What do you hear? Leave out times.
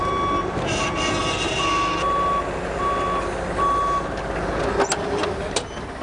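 Propane-powered Hyster 80 forklift running, its backup alarm sounding a steady series of beeps over the engine as it reverses.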